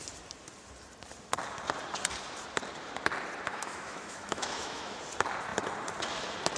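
Scattered sharp taps and footfalls echoing in a sports hall: shuttlecocks thrown at a crouching player, batted away by hand and dropping onto the floor, with players' feet moving on the court.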